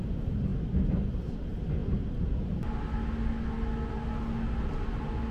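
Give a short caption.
Inside a Seibu New Red Arrow limited express train running along the line.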